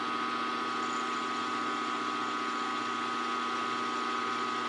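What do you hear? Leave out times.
Small stepper-driven CNC milling machine running steadily.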